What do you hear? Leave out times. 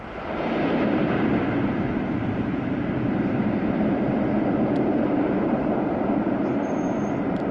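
Airliner passing low overhead on its landing approach.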